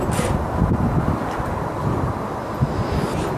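Volvo D5 electric fuel pump running after the ignition is switched on, a faint steady whine under a steady hiss, building fuel-line pressure to about 55 psi. A few low thumps come about a second in.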